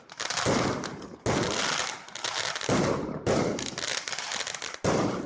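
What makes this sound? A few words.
fireworks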